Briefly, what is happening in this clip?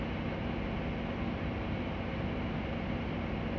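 The UL Power aircraft engine and propeller of a Van's RV-7 running at reduced approach power, a steady drone heard inside the cockpit.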